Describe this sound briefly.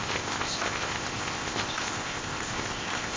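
Steady light rain pattering, with many small drop ticks.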